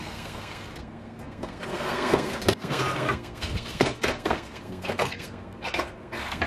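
Hands opening a taped cardboard box: tape being torn and peeled with scraping on the cardboard, and several light knocks on the box.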